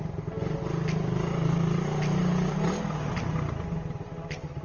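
Motorcycle engine running as the bike is ridden at low speed. The engine note rises a little and grows louder, then eases off about three seconds in.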